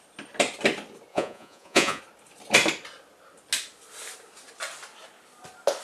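A series of about nine sharp knocks and clatters at irregular spacing, the kind made by handling objects and stepping on a wooden floor.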